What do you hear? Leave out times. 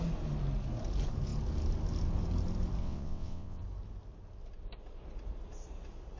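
Car driving noise heard from inside a moving car.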